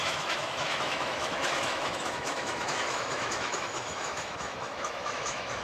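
Airbus A320-214 airliner's two CFM56-5B turbofan engines running steadily as it rolls past on the ground, a loud, even jet noise.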